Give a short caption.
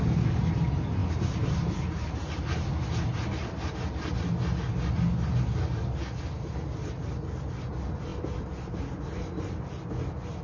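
Cloth rag rubbing and wiping over a painted wooden cupboard door, working hemp salve over black wax.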